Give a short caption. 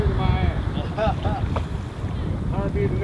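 Wind buffeting the microphone in a steady, gusting low rumble.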